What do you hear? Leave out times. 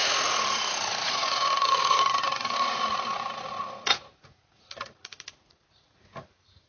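Einhell mitre saw running and cutting into a wooden workpiece.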